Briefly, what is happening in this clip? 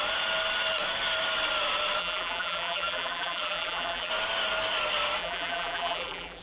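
Russell Hobbs electric pepper mill grinding black pepper.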